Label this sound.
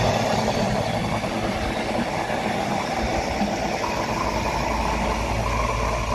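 bilge pump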